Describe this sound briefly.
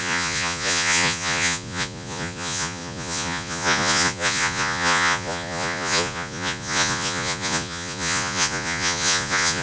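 Origami paper being handled and folded, an irregular run of small crinkles and crackles as paper pieces are bent and slid together.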